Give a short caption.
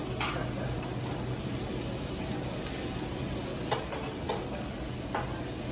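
Steak, chicken, mushrooms and onions sizzling on a teppanyaki steel griddle, a steady frying hiss. A metal spatula scrapes and taps on the plate as the food is turned and chopped.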